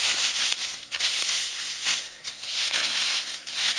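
Bubble wrap and plastic wrapping crinkling and rustling as it is handled and pulled away by hand, unevenly, with short lulls about a second in and around the middle.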